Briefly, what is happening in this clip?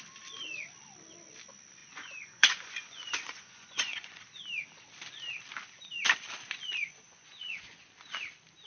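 A hoe chopping into loose soil and leaf litter.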